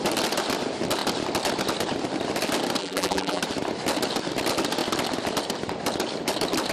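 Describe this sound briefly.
Many service pistols firing at once along a firing line: rapid, overlapping shots with barely a gap between them, loud throughout, with a few brief lulls.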